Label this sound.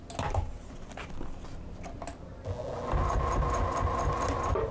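sewing machine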